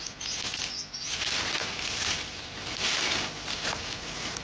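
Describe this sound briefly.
Irregular rustling and crunching of dry bracken and brush underfoot and in the hands as a person moves through undergrowth picking wild shoots.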